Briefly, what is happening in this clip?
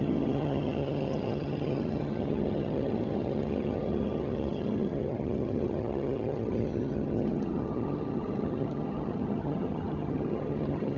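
Steady cabin noise of a small airliner: a loud, even rumble of engines and airflow with a steady hum.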